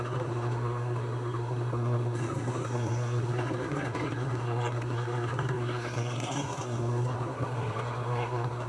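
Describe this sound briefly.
Shop machine tools working an aluminium part, in edited pieces.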